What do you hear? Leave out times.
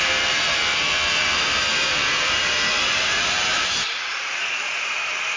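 Hercules 11-amp 4½-inch angle grinder cutting steel DOM tubing under heavy hand pressure: the motor's whine wavers in pitch as it loads down, over the harsh hiss of the cut.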